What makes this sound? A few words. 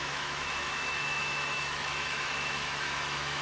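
cooling fan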